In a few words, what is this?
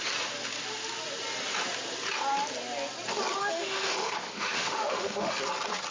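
chatter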